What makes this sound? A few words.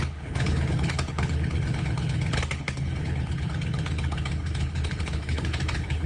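motorcycle engine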